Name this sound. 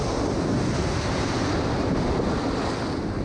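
ocean surf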